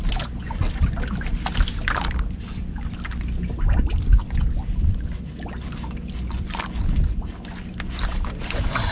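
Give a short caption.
Water lapping and trickling against the hull of a small outrigger fishing boat, over a low rumble of wind on the microphone, with scattered light knocks and taps throughout.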